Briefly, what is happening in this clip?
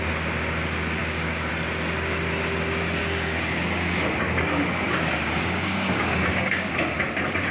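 Diesel engine of a Cat 325L hydraulic excavator running steadily under load.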